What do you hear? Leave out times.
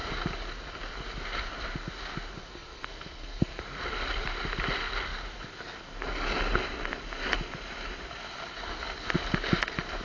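Snowboard sliding and scraping down packed snow.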